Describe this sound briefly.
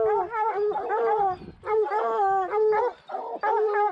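A pack of hunting hounds baying and howling together at the foot of a tree, the sign of a mountain lion treed.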